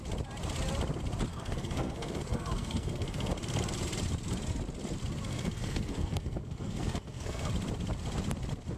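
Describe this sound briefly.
Several go-kart engines running at low speed as the karts pull into the pits and park, with people's voices over them.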